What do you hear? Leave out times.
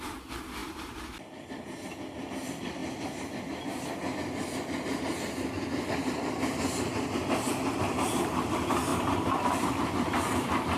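A train running along the track, its wheels clicking over the rail joints.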